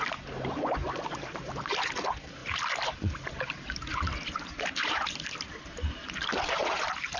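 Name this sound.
water splashing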